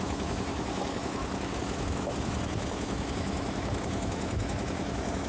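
An engine running steadily with a fast, even knocking beat.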